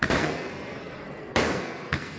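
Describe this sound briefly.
Aerial fireworks bursting overhead.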